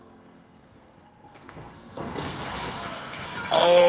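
Storm-force wind: a faint low hum at first, then a rushing wind noise that rises about one and a half seconds in and grows louder after two seconds. A voice cries out, falling in pitch, near the end.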